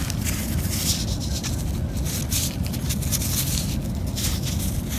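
Wind rumbling on the microphone, steady and low, with scattered light rustles.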